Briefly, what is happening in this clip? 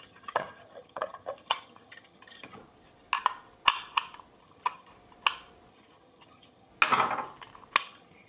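Scattered sharp clicks and light clatter of a car's plastic ashtray assembly being handled and taken apart by hand, its spring and small parts clicking as they are worked free.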